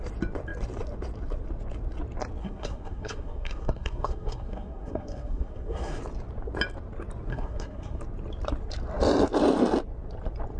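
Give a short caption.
Close-up eating sounds: chewing with many small wet mouth clicks.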